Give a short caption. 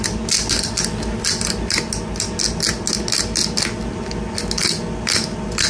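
Hand pepper mill grinding black pepper: quick runs of sharp ratcheting clicks with short pauses between spells of twisting.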